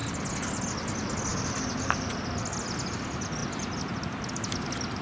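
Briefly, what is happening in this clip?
Outdoor street ambience: a steady background of traffic noise.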